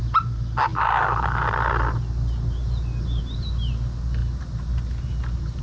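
Caged decoy Chinese francolin calling: two sharp clipped notes about half a second apart, then a harsh, raspy note lasting about a second.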